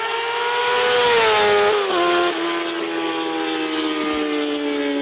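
Yamaha R6 inline-four engine running at high revs through a shorty exhaust with only a small baffle and no muffler. The pitch climbs a little, drops sharply about two seconds in, then holds at a lower, steady note.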